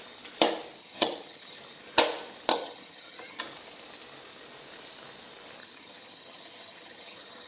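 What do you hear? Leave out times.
Frog meat stir-frying in a wok.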